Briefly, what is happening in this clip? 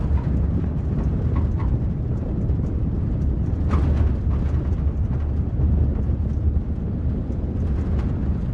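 Car driving along a road: steady low engine and tyre rumble, with scattered light knocks and rattles and a few brief high squeaks.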